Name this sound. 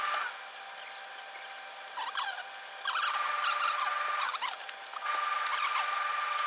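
machine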